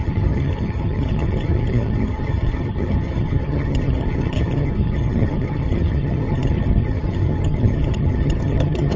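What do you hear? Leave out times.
Wind rushing over the microphone of a camera mounted on a moving road bike, with tyre noise on asphalt.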